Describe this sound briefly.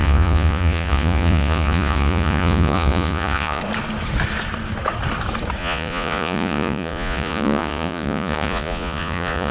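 Mountain bike riding fast down a dirt trail: tyres rolling over dirt and roots, with the bike rattling and knocking over bumps and wind buffeting the microphone.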